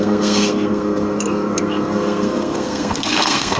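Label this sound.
fly line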